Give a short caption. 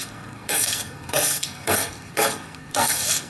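Steel spoon scraping and tapping against a stainless steel plate held over a steel bowl as mashed roasted eggplant is scraped off it.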